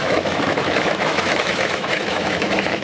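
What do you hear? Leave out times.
Double-shaft shredder running under load, its counter-rotating blade shafts tearing up large ton bags fed in by a belt conveyor: a steady machine hum under a constant crackle of ripping bag material.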